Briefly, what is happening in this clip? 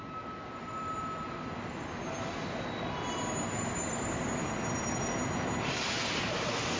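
Steady hiss and rumble of city traffic, building gradually.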